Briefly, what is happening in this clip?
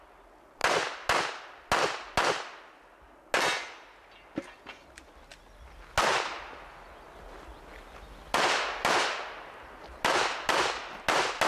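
9mm pistol (S&W M&P9 Pro) firing during an IPSC stage.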